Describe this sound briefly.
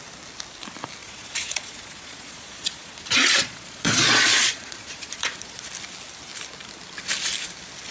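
Dry wood shavings rustling as they are picked up and bunched by hand, with a few faint clicks from small objects on the table.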